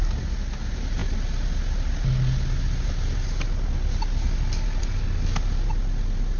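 2011 Volvo C70's engine idling steadily, with a few faint ticks over it.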